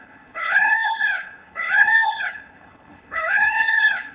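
Male Indian peafowl (peacock) calling: three loud, drawn-out cries about a second apart, each rising then falling in pitch, with the tail of another cry at the very start.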